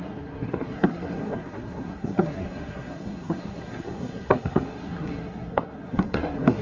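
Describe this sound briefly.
Many New Year's fireworks and firecrackers going off at once, near and far: irregular bangs and pops of varying loudness over a steady rumble.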